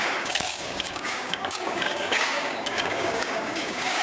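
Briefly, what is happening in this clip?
Quick clicks and clinks of plastic transformer bobbins being handled and spun on a tape-wrapping machine, with the hiss and rustle of adhesive tape.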